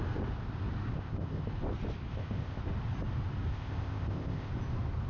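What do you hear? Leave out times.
Steady low rumble of a car driving along a street, heard from inside the car, with wind buffeting the microphone.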